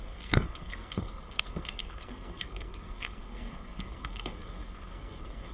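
Two people biting and chewing egg bread toast close to a table microphone: many small irregular mouth clicks and smacks, with one louder knock about half a second in.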